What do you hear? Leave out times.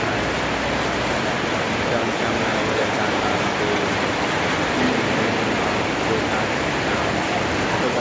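Heavy rain falling hard onto corrugated metal roofs, a dense, even hiss that holds steady throughout.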